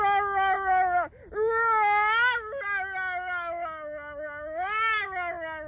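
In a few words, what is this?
wailing cries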